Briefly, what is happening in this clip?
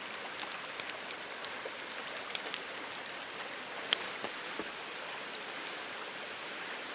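Creek water running steadily, with a small wood campfire crackling in scattered sharp pops.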